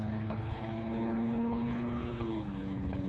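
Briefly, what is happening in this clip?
Propeller engine of an aerobatic RC model plane in flight, revving up and down over and over as the throttle is worked through the manoeuvres.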